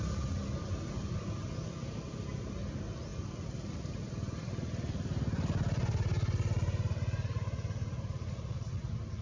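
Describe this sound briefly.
Engines of passing motor vehicles.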